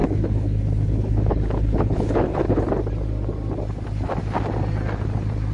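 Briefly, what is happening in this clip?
A boat's engine running with a steady low hum, with wind gusting irregularly across the microphone.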